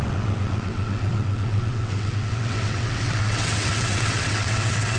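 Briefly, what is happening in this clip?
Norfolk Southern diesel locomotive approaching, its low engine drone growing steadily louder.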